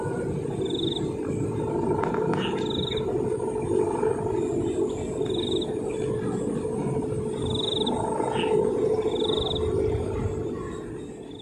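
Balinese kite hummers droning in the wind overhead: a steady, wavering low hum. Short high chirps repeat every second or two, and the hum fades out near the end.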